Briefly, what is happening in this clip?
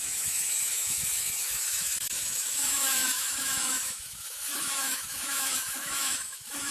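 Small handheld electric mini drill running with a steady high whine, its fine bit drilling small holes into PVC pipe.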